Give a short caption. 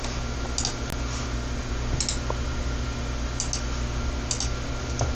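Computer keyboard keystrokes and clicks in short, scattered clusters, over a steady low hum.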